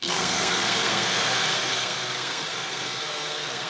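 Corded 800-watt hammer drill in hammer mode driving a masonry bit into a concrete block. It starts suddenly a moment in and then runs steadily and loudly.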